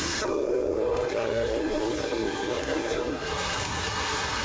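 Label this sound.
train horn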